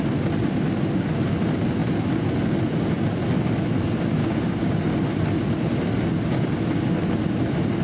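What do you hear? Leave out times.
Steady cabin noise inside a Boeing 777-300ER climbing out after take-off: the low drone of its GE90-115B engines and air rushing past the fuselage, unchanging throughout.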